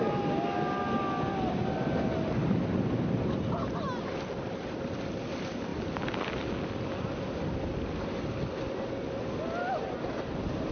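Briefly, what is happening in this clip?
Wind on the microphone over the rush of breaking surf.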